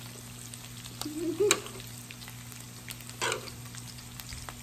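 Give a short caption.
Pork belly, marinated pork and king mushrooms sizzling on an electric raclette grill plate.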